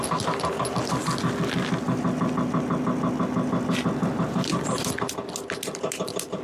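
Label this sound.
car engine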